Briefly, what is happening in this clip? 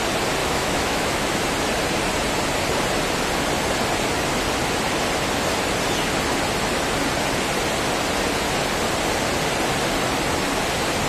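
Steady rushing of a stream swollen with afternoon rainwater, an even wash of water noise that doesn't change.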